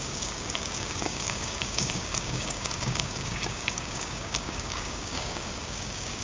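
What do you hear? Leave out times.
Batter-coated bamboo shoot pieces deep-frying in a tiny pan of oil: a steady fine crackle of sizzling oil.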